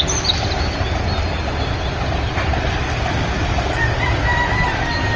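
Class 31 diesel locomotive's engine idling as a steady low rumble, with birds chirping briefly at the start. A thin, high, steady tone sounds for about a second and a half near the end.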